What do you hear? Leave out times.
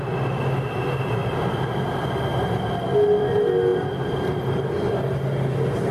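Los Angeles Metro light rail train running along an underground station platform: a steady motor hum and wheel-on-rail rumble with thin high whining tones.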